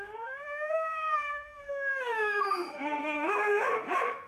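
A husky howling: one long drawn-out call that rises and then slowly falls, breaking into shorter, rougher wavering yowls that stop just before the end. It is a protest howl from a husky kept waiting for treats.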